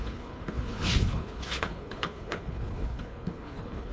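Hands working the clear plastic battery-compartment lid on a Litheli 2x20V cordless lawn mower, giving a handful of light plastic clicks and knocks.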